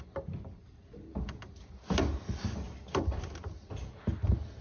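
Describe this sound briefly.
Irregular knocks, taps and rubbing as a white PVC drain fitting is handled and worked onto the drain stub inside a wooden sink cabinet.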